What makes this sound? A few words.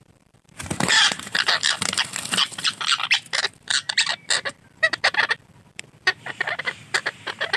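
parakeet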